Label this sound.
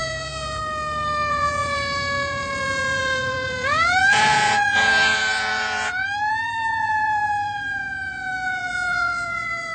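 siren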